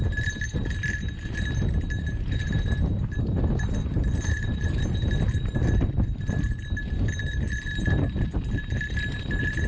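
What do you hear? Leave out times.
A bell on a mountain bike ringing continuously with one steady pitch, pulsing as the bike jolts over rough singletrack, over the low rumble and rattle of the ride.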